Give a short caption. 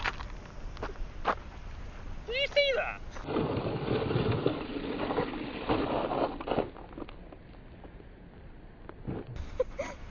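A WLToys 124019 RC buggy driving on loose gravel: the electric motor whines steadily while stones crackle and click under the tyres, with wind rumbling on the microphone.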